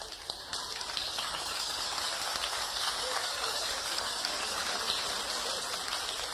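Audience applauding: a dense, steady patter of many hands clapping that holds an even level.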